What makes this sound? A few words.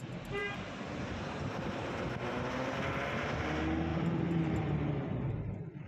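minibus engine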